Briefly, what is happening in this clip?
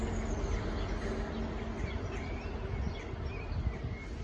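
A Class 158 diesel multiple unit pulling away.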